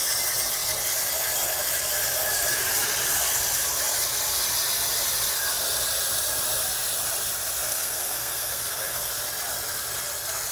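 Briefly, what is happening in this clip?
Water spraying from a garden hose nozzle onto the fins of an air conditioner's outdoor condenser coil, making a steady hiss as the coil is rinsed clean.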